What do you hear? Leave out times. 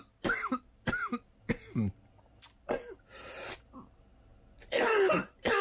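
A man's coughing fit: about a dozen harsh coughs in short bursts.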